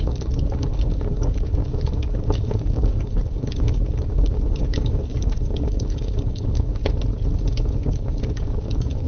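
Wood campfire crackling, with frequent irregular sharp pops over a steady low rumble.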